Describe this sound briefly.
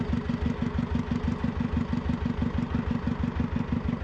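Fishing boat's engine idling with a fast, even beat.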